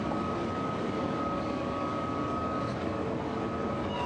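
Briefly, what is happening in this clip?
Skoda ЧС11 1500 V DC narrow-gauge electric locomotive rolling slowly past at close range.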